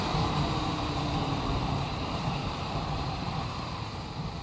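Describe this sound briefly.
Motorcycle engine running during a ride, heard from a camera on the rider's chest.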